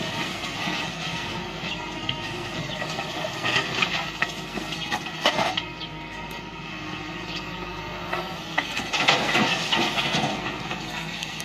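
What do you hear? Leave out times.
JCB backhoe loader's diesel engine running steadily, with several rounds of rocks clattering and thudding as they are loaded into a tipper lorry's steel bed.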